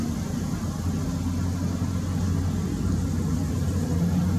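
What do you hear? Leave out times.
Hitachi ZW310 wheel loader's diesel engine running under load, its pitch rising and falling as it works a sand pile.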